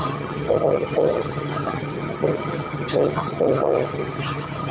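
Marker pen writing on a whiteboard: a series of short, faint strokes as characters are drawn.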